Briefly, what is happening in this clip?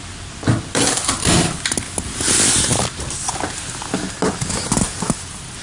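A cat biting and tearing at the edge of a cardboard box: irregular scratchy rips and crunches of cardboard.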